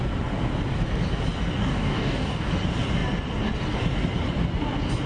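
Class 450 Desiro electric multiple unit running away along the platform: a steady rumble of wheels on rail.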